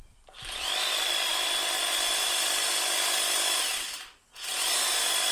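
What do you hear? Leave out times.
Cordless pole hedge trimmer running with no load.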